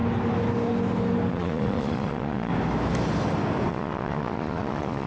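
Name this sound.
turboprop aircraft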